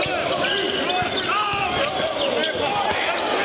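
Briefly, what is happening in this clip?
Basketball game sound in a gym: a ball being dribbled on the hardwood floor, with crowd noise and voices in a large echoing hall. The sound changes abruptly several times as short game clips are cut together.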